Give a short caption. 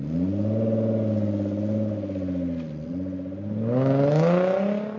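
Hyundai Genesis Coupe 3.8 V6 with a single HKS muffler, parked and free-revved.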